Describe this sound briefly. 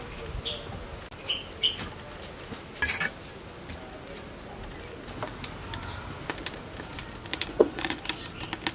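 Cleaver cutting pork on a wooden chopping board: uneven runs of sharp knocks and taps.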